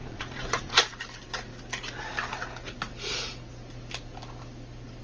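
Small clicks and light rustles of a cream container and its packaging being handled and opened, with a couple of short breathy sniffs as the cream is smelled.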